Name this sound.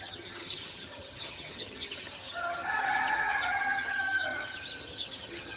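air rifle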